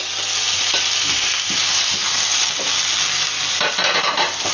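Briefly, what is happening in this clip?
Chickpeas, chicken and zucchini sizzling in a frying pan, with a steady hiss and scattered clicks and scrapes of a wooden spatula against the pan.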